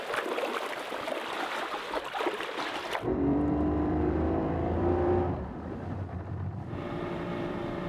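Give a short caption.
Footsteps crunching through dry leaf litter in the woods.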